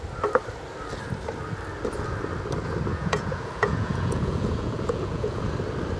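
Wooden spatula stirring grated coconut and chopped ivy gourd in a non-stick kadai: soft scraping with a few sharp knocks of wood on the pan, a pair about half a second in and two more past the three-second mark.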